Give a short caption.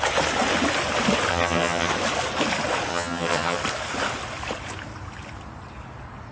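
Water splashing and sloshing as a golden retriever wades through shallow, muddy lake water.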